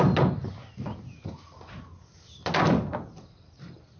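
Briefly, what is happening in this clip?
Hammering on plywood and timber.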